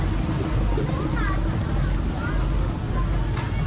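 Busy outdoor plaza ambience: a heavy, steady low rumble with a faint hum, and brief snatches of passers-by's voices about one and a half and two and a half seconds in.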